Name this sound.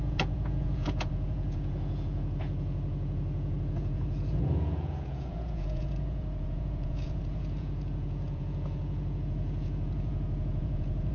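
car engine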